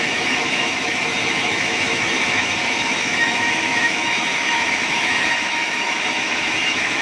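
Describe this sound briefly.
Sawmill band saw cutting lengthwise through an acacia log as it is fed past the blade: a steady, unbroken rushing noise of blade and machine.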